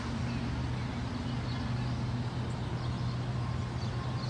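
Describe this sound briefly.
Outdoor background: a steady low hum and a wash of distant noise, with scattered faint chirps.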